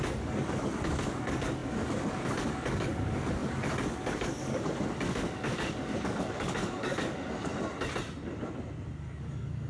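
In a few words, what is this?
train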